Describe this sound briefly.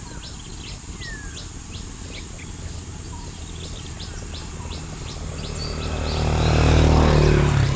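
Birds chirping over a faint, regular high ticking.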